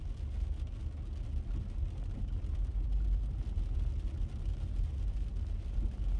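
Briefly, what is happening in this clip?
Car being driven: a steady low rumble of engine and road noise.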